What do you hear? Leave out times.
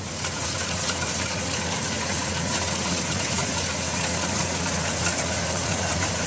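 Kubota DC-95GM rice combine harvester running steadily as it harvests: a constant engine hum under a dense mechanical rush.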